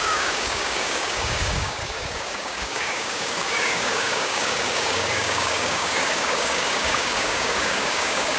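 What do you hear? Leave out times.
Shallow stream rushing over rocks and spilling over a low concrete step beneath a small culvert bridge: a steady, even rush of running water.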